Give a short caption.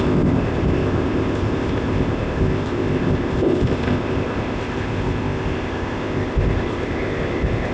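Seoul Subway Line 8 train running at speed through a tunnel, heard from inside the car: a steady rumble of wheels on rail with scattered clicks and a faint high whine that drifts slowly in pitch.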